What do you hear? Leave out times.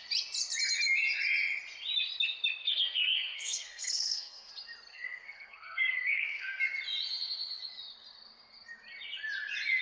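A flock of small birds chirping and twittering without a break, many short overlapping calls.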